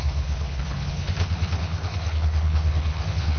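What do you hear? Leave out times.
Two TasRail diesel-electric locomotives, 2054 leading 2051, hauling a coal train: a deep, steady engine drone that grows louder as they approach.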